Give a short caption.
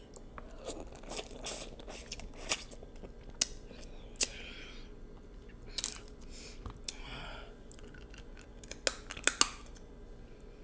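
Crab legs being cracked and pulled apart by hand: scattered sharp clicks and snaps of shell, with a few wet eating sounds of chewing in between.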